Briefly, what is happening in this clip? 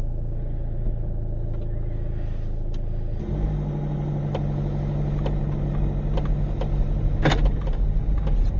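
Car engine heard from inside the cabin, idling.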